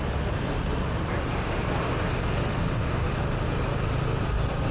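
Steady road traffic noise with a low rumble, heard from a motorbike riding through city traffic.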